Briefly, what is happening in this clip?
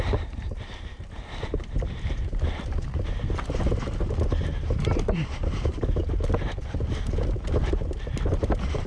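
Mountain bike descending a rough dirt singletrack. A continuous dense clatter comes from the tyres, chain and frame over roots and rocks, over a low rumble.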